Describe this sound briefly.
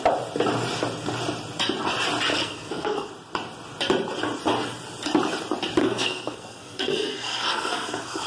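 Metal spoon scraping and clinking against an aluminium pot as chicken is stirred into fried masala. It starts as scattered clinks.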